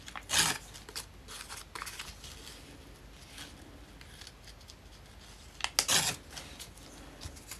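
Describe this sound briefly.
Printed paper being torn against the edge of a steel ruler: short, sharp rips in small groups with pauses of handling in between.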